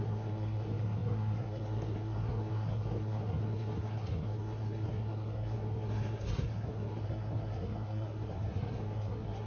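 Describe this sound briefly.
Steady road noise of a vehicle driving at highway speed, heard from inside the cabin: a deep, even rumble of tyres and engine, with a couple of brief hissing swells as other vehicles pass.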